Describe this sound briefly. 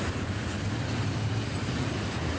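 Freight train rolling past, a steady loud rumble of wheels on rail.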